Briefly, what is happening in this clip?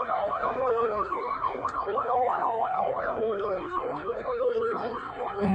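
Emergency vehicle sirens.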